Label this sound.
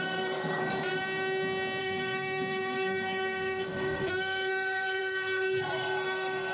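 horn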